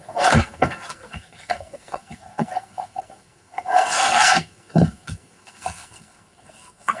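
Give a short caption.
A cardboard trading-card blaster box being handled and opened by hand: scattered taps, scrapes and rustles of cardboard.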